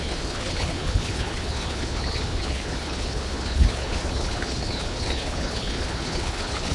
thin brook seeping among the trees. (roland r-07)